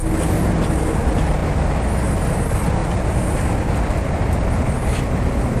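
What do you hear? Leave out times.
The Corvette Z06's LS7 V8 idling steadily, a constant low rumble.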